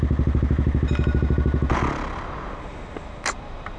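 KTM Duke 125's single-cylinder engine with an Akrapovic exhaust idling with a steady, even beat. About two seconds in the engine note drops away, leaving a quieter hiss and a single sharp click near the end.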